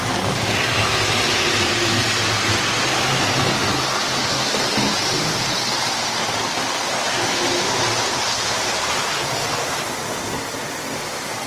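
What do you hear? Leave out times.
Hornby Class 43 HST model train running fast around the layout: a steady rushing of its motor and wheels on the track, swelling and fading as it laps the circuit.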